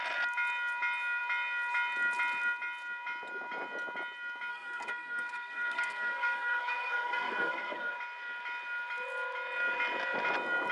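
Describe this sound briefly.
Level crossing warning bell ringing steadily as a VIA Rail passenger train led by a Siemens Charger locomotive approaches sounding its horn for the crossing: two long blasts, a short one and a final long one that drops in pitch as the locomotive passes.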